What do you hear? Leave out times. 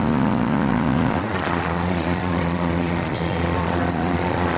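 Yamaha Rhino side-by-side's single-cylinder engine running hard at speed, its pitch rising and falling with the throttle.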